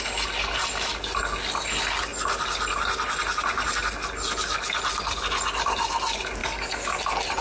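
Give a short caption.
Teeth being brushed with a toothbrush.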